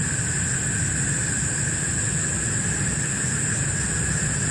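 A steady chorus of night insects, one high-pitched and one lower, over a low steady rumble.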